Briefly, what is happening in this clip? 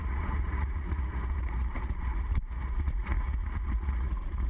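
Mountain bike riding noise heard through a handlebar-mounted action camera's waterproof housing.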